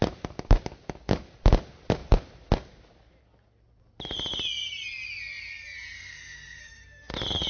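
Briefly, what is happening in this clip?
Lesli Exploding Eagle 146-shot firework battery firing.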